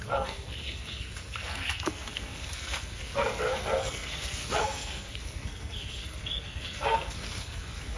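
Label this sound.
animal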